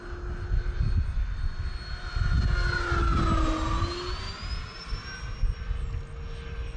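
Twin electric ducted fans of a Freewing A-10 RC jet whining on a low pass, the pitch dropping as it goes by about three seconds in. Wind rumbles on the microphone.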